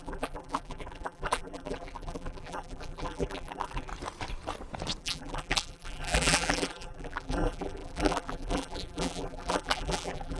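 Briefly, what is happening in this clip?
Close-up eating sounds: chewing and biting into large pan-fried buns, a steady run of small irregular clicks and crackles.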